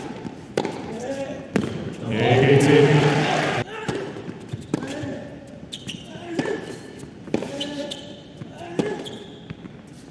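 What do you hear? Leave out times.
Tennis rallies on an indoor hard court: a string of sharp racquet strikes on the ball and ball bounces, echoing in a large hall.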